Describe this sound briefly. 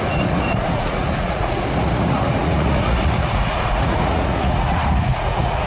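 Wind gusting on the microphone in irregular low rumbles, over a steady wash of ocean surf.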